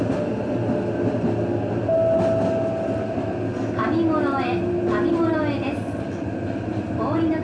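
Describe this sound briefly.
Electric commuter train running on the rails: a steady rumble of wheels on track with scattered clicks.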